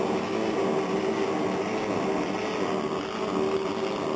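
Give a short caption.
Oerlikon Citopuls pulsed MIG welder arc welding aluminium: a loud, steady buzz with a constant tone, held throughout the weld.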